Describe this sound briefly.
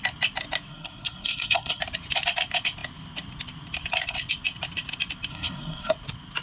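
Silicone spatula scraping and tapping against a plastic mini-chopper jar, clearing out blended mushroom stems and garlic.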